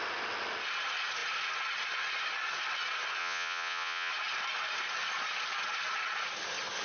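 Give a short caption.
Versatile 315 tractor pulling a Kverneland Qualidisc disc cultivator and Cambridge roller through a field: a loud, steady hissing clatter of discs, roller and machinery.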